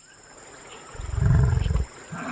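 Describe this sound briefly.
Buffalo calling.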